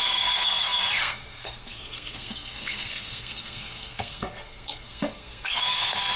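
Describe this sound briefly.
Handheld electric dish-scrubbing brush whining steadily as its brush head spins against a bowl.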